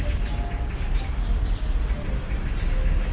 flute excercises, heard on a balcony in a backyard of Bethanien, Berlin.
(iphone 4s, tacam IXJ2, Primo EM172)